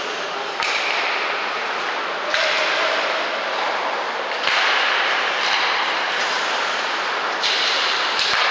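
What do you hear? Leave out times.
Ice hockey rink sounds.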